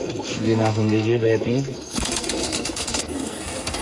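Domestic pigeons cooing in a loft, with a low drawn-out call lasting about a second near the start and a single sharp knock about halfway through.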